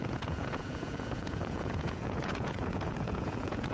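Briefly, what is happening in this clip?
Motorcycle riding at speed, its engine running under heavy wind noise on the microphone.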